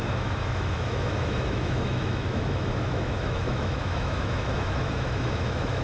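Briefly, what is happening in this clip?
Honda ST1300 Pan European's V4 engine running steadily at road speed, under a constant rush of wind and road noise.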